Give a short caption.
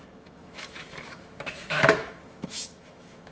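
Cardboard box being handled and opened by hand: flaps rustling and scraping.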